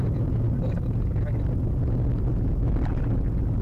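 Steady low rumble of a Maruti Suzuki WagonR's engine and tyres while driving, heard from inside the cabin.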